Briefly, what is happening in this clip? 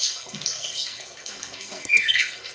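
Black-capped lory giving a few short, squeaky calls.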